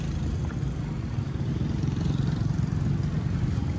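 Street traffic: a motor vehicle engine running close by as a steady low rumble that swells a little around the middle.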